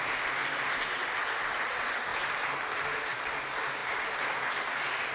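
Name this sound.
audience applause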